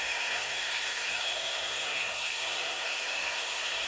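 Hot air brush (a one-step hair dryer brush) running steadily on its low setting: a loud, even rush of air with a steady high whine from the motor.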